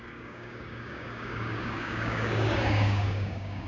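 A road vehicle passing close by in the street: its engine hum and tyre noise build up, are loudest about three seconds in, then fade as it moves away.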